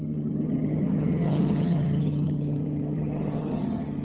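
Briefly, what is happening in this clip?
A motor vehicle's engine passes close by.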